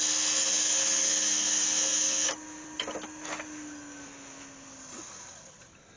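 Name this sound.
wood lathe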